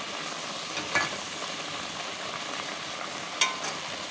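Vermicelli in milk and sugar sizzling and bubbling hard over high heat in a metal pot as the liquid cooks off and the mix turns dry. A metal spoon knocks against the pot twice, about a second in and near the end.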